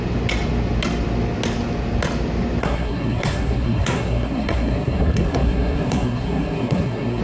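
The electric blower keeping an inflatable bounce house up runs steadily, with a series of sharp clicks or taps over it, about one and a half a second, that stop a little before the end.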